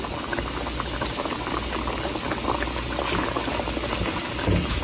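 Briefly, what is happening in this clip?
Coconut-milk broth bubbling at a steady boil in a pot.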